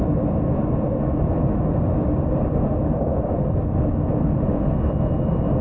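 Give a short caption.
Onboard running sound of a JR 681 series electric train car, KuMoHa 681-507, with Toshiba GTO-VVVF traction equipment: a steady rumble of wheels on rails while it runs between stations. Faint thin tones sit above the rumble.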